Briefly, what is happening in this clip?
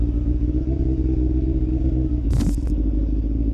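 2003 Honda CB600F Hornet's inline-four engine running under way in city traffic.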